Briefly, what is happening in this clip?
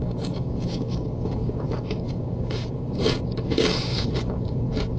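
A person chewing and biting into a chicken wing: scattered soft crunches, tearing and mouth clicks.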